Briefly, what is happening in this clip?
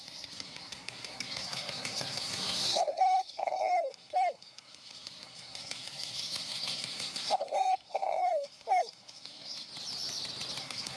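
Spotted doves cooing in the decoy-trapping duel.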